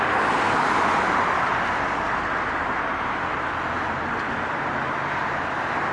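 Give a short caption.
Road traffic.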